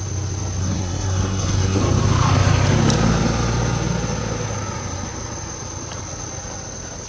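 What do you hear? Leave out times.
A motor vehicle passing by.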